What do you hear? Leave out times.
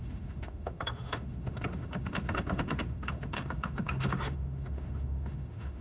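Light metallic clicks and clinks of steel hand tools against the excavator's steel track links and chain as the links are worked into line, scattered throughout.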